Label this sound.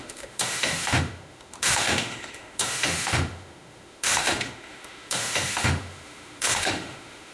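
coil winding machine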